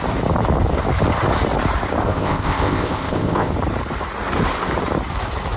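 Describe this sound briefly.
Wind buffeting the microphone of a skier moving downhill, mixed with the hiss and scrape of skis on packed snow. Irregular gusts and scrapes, with no steady tone.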